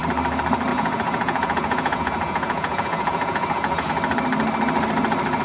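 Metal lathe running with its tool bit facing the end of a steel truck axle: a steady machine noise with a fast, even rattle.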